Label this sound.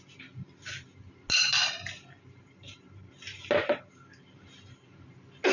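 cough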